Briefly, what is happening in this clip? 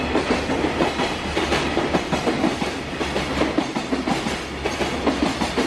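Freight train of container flatcars passing through: a steady rumble with a quick, regular clickety-clack of wheels over the rail joints.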